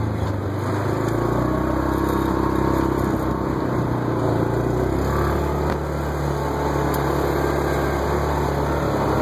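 Yamaha Rhino side-by-side's single-cylinder engine running steadily as it drives along a dirt trail, with a faint haze of wind and tyre noise over the engine hum.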